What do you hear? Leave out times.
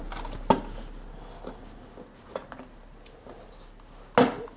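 Clicks, snaps and scrapes of hands prying open the red plastic pull-out spout on a metal motor-oil tin.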